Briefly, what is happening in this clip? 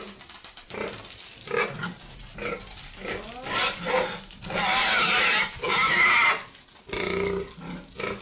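Pigs grunting repeatedly while being hosed down with water.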